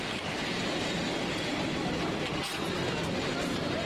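San Francisco cable car running along its track: a steady rolling rumble of the car on its rails, with a few short clanks about two and a half to three and a half seconds in.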